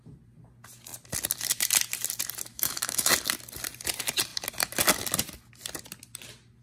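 Foil wrapper of a 2021 Illusions football card pack being torn open and crinkled by hand. A dense run of crackling rips starts about a second in and dies away near the end.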